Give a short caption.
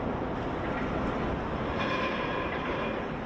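Portable fire pump's engine running steadily and loudly, with hoses connected.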